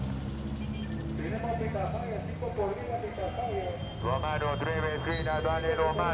Speech > Solo speech
VENDEDOR DE PITAHAYA y DE PLATANO - LIMA - PERÚ
Vocal Sound. A group of street vendors, each with a megaphone advertising bananas, and another selling pitahaya on Colmena Street - Lima. Recorded with a Tascam DR 40.
VOCAL, peru, COLMENA, BANANA, PITAHAYA, lima, STREET, coster